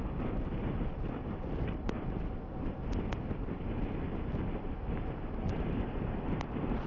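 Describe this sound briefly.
Steady wind rush buffeting the microphone of a Kawasaki Versys 650 parallel-twin motorcycle cruising at highway speed, with engine and tyre noise underneath and scattered small clicks.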